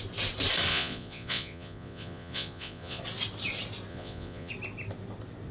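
A few soft taps and a brief rustling whoosh about half a second in, then a duckling's few faint, short, high peeps near the end.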